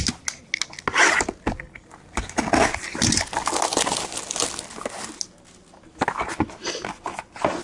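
Paper and card-stock trading-card packaging being torn open and crinkled by hand, in irregular rustles and sharp clicks, with a short pause a little past the middle.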